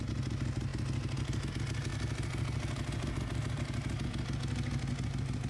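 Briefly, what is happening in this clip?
Ducati 1198's 90-degree L-twin engine idling steadily through a Termignoni carbon exhaust.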